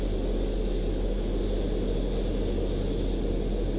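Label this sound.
spray gun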